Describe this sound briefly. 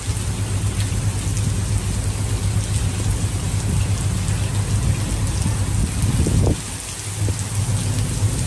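Heavy rain pouring down in a thunderstorm, a dense even hiss over a steady low rumble.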